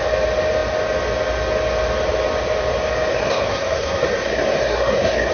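Hand-held blow dryer, its nozzle attachment removed, running steadily: an even rush of air with a faint steady hum.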